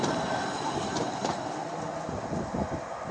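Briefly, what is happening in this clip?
Vintage Blackpool double-deck tram running past on its rails: a steady rumble from the wheels, with a few sharp clicks and a thin squeal from the wheels.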